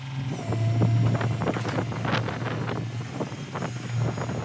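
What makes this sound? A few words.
excavator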